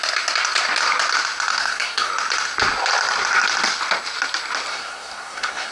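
Paintball markers firing out on the field, a rapid, irregular patter of small pops that thins out near the end.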